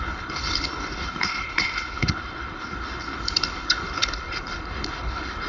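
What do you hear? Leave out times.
Split wooden kindling sticks knocking against each other as they are stacked by hand into a teepee fire lay.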